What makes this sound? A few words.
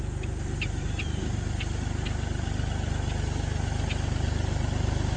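tractor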